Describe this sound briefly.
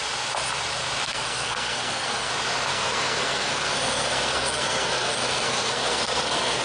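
Land Rover SUV crawling slowly up a rocky trail toward the listener: a steady low engine hum and tyre and gravel noise that grow steadily louder as it nears.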